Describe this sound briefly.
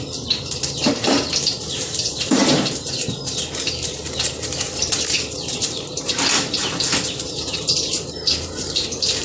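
Cooking oil heating in a wok on a gas burner, with a steady light crackle of many small pops, broken by a few louder knocks.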